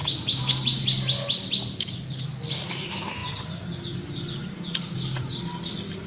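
Wild bird chirping: a fast run of short, high chirps, about seven a second, then looser, irregular chirping for the rest. A few sharp clicks sound over it.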